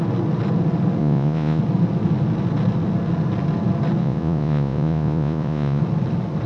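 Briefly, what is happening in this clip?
Aircraft engines droning in the sky: a steady hum of several tones that slowly fades and drifts slightly lower in pitch as the plane moves away.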